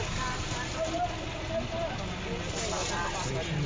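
Steady engine and road rumble inside a moving passenger van, with faint talking in the cabin.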